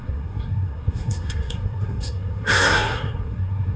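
A woman's sigh: one breathy exhale of about half a second near the end, after a few faint clicks, over a low steady hum.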